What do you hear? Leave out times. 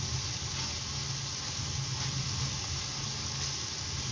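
Metal spoon stirring and scraping potato and cauliflower in an aluminium kadai, over a steady sizzle of the vegetables frying.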